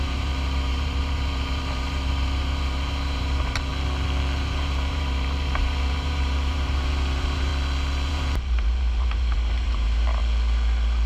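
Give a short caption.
Tandem paramotor engine and propeller: a low rumble.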